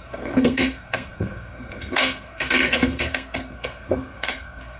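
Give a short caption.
Irregular metallic clicks and clinks from handling a wrench and a metal end clamp against a solar panel's aluminium frame. The clinks come in clusters.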